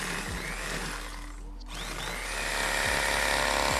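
Electric fillet knife running with a steady motor buzz as its blades saw through a catfish. It drops out briefly about one and a half seconds in, then runs on louder.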